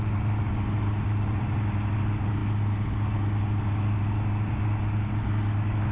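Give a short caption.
Kitfox light aircraft's engine and propeller running steadily at low power while taxiing.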